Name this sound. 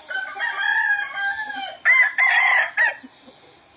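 rooster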